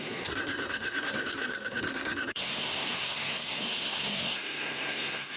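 Power tools working steel. First comes a fast, even chatter with a steady whine for about two seconds. After a sudden break, an angle grinder grinds a steel shaft turning in a lathe, a steady hissing grind over a low hum.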